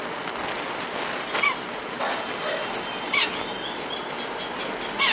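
A bird calling three times, short loud calls about two seconds apart, over a steady background hiss, with faint higher chirps in between.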